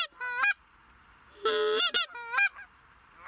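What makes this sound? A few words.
goose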